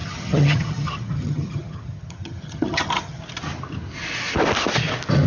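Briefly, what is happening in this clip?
Handling noises from a bilge pump being pressed down by its Velcro base onto the floor of an aluminum boat: scattered knocks and rubbing.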